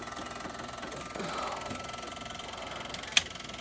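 ASTAR DVD player's disc drive running with its cover off: a faint steady whir with a fast even flutter. A single sharp click comes about three and a half seconds in.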